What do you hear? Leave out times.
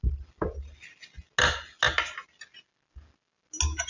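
A spoon clinking and knocking against a glass bowl and a serving tray, a series of separate sharp clinks with dull thuds of handling.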